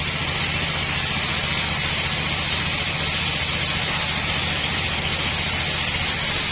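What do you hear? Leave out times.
Stationary diesel engine running steadily under power, driving the sawmill through its flywheel pulley and V-belts.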